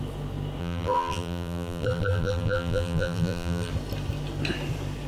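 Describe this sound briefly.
Beer being poured from a glass bottle into a glass.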